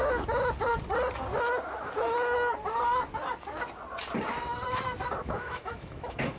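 Chicken clucking: a run of short calls followed by a few longer drawn-out calls, fading out about five and a half seconds in. Two sharp knocks come in the second half.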